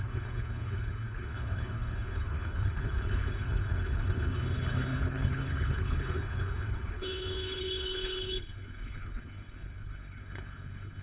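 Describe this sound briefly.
Motorcycle riding along with a steady low engine note and wind noise.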